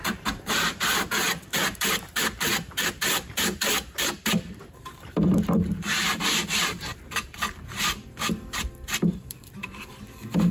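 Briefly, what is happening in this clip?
Hand sanding a wooden board with sandpaper.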